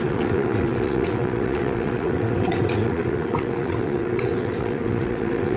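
A person slurping in a mouthful of noodles, then chewing with wet, squishy clicks of the mouth close to the microphone, over a steady low hum.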